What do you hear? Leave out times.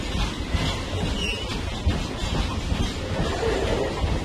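Wagons of a loaded coal goods train rolling past on the rails: a steady clatter of steel wheels.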